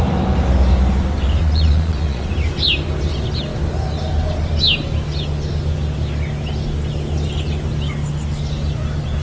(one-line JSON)
{"title": "Rue Leconte De Lisle, Réunion - TOURISME À LA RÉUNION.", "date": "2020-02-16 07:34:00", "description": "48 HÉLICOPTÈRES ET 16 ULM CE MATIN.\nVoir aussi", "latitude": "-21.14", "longitude": "55.47", "altitude": "1182", "timezone": "Indian/Reunion"}